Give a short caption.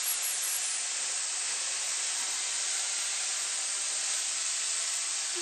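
Steam hissing loudly and steadily from low down on LMS Princess Royal class 4-6-2 No. 6201 Princess Elizabeth, around its cylinders and driving wheels.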